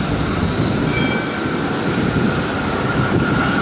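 Melbourne E-class tram pulling away on its rails with a steady running rumble and a thin, steady high whine. A brief higher tone sounds about a second in.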